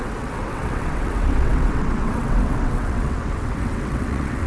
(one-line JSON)
{"title": "Thomaskirche, Hamm, Germany - Thomaskirche", "date": "2020-04-12 11:20:00", "description": "empty church, wide open doors... Easter stay-at-home...", "latitude": "51.66", "longitude": "7.79", "altitude": "66", "timezone": "Europe/Berlin"}